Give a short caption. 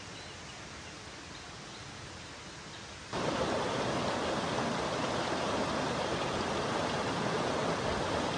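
Shallow forest stream running over rocks.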